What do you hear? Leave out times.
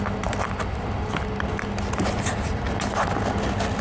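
Cardboard toy box being handled: scattered irregular taps, clicks and scrapes of fingers and plastic against cardboard as the toy truck is worked free of its packaging.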